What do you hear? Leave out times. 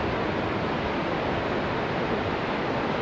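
Distant ocean surf, a steady, even wash with no separate wave breaks standing out.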